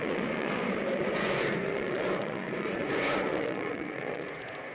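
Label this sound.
aircraft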